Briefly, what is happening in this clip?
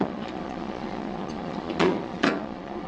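A vehicle driving in traffic: steady engine and road noise with a low hum, broken by several sharp knocks or rattles.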